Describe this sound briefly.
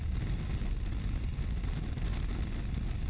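Steady wind noise over a helmet-mounted camera's microphone, with a police motorcycle's engine and tyres running underneath at motorway speed.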